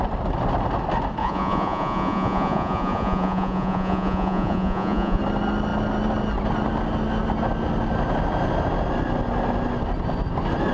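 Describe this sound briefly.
Cross-country rally car's engine running hard under load on a special stage, its revs stepping up and down through gear changes, over continuous rough noise from the loose track and the car's body.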